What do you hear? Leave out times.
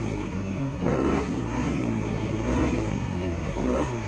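Dirt bike engine going on and off the throttle.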